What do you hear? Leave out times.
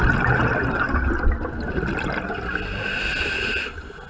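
Scuba diver breathing through an open-circuit regulator underwater.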